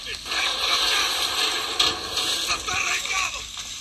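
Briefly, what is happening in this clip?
Film soundtrack heard from a TV: steady heavy rain.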